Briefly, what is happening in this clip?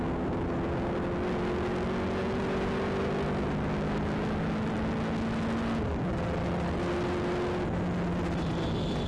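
TVR Cerbera 4.5's 4.5-litre V8 engine pulling hard, heard from inside the cabin over road and wind noise.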